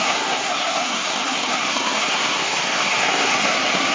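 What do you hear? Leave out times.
Twin-engine longtail mud motor, two Harbor Freight small gas engines, running steadily as it pushes a jon boat through shallow marsh.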